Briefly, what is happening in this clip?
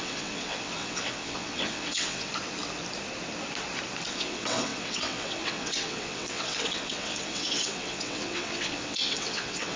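Eating by hand from a stainless steel plate: fingers mixing and scooping wet rice and mutton curry against the metal.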